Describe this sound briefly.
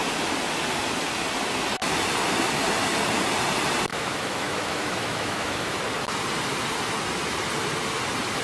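Mountain stream rushing over rocks and small cascades.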